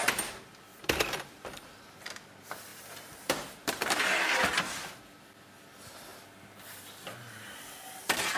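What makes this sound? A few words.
baking tray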